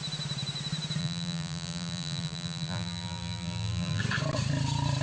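A leopard growling low and continuously, swelling louder about halfway in and loudest near the end.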